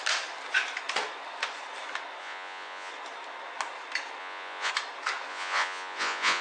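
Sharp plastic clicks and knocks as a ThinkPad X301 laptop is turned over and its battery latches are slid and the battery pulled out. About fifteen irregular clicks, the loudest about half a second in and near the end.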